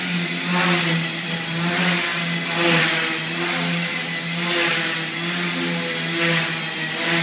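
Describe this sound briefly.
Axe 100 SS micro RC helicopter in flight.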